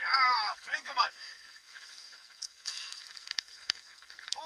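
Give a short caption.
Bicycle tyres rolling fast over a leaf-strewn dirt trail, a steady high hiss with crackle.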